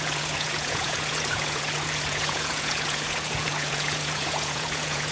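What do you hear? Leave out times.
Steady rushing hiss with a faint low hum underneath, even throughout with no distinct events.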